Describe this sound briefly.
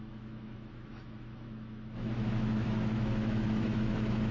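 Steady electric hum of a studio heater running, with a few faint ticks.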